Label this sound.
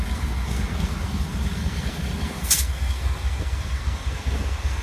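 freight train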